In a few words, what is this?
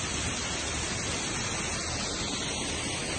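rushing water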